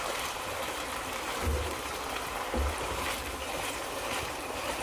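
Risotto rice cooking in broth in a wide pan with a steady soft sizzle, stirred with a wooden spoon that gives a few light scrapes and soft knocks against the pan.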